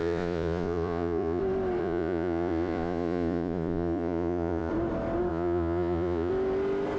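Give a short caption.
NASCAR late model stock car's V8 engine heard from inside the cockpit at race speed on a short oval. The engine note climbs steadily along each straight.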